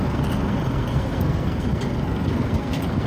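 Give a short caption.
Road traffic.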